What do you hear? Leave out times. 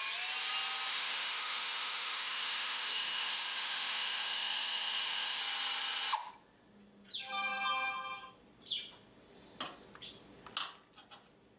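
Electric drill running at high speed, boring into the base of a bronze bullet.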